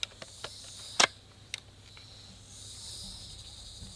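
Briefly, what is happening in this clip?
Woodland insects buzzing in high steady bands.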